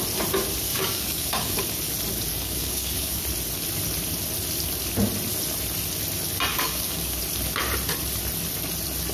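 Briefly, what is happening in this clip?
Oil sizzling steadily as food fries in an aluminium wok, with a metal spoon clinking sharply now and then against an aluminium pot and plate.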